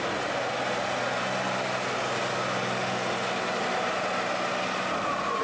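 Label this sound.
truck engine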